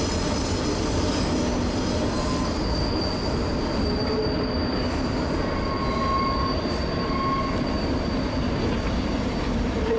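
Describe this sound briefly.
Freight train rolling past with a steady rumble.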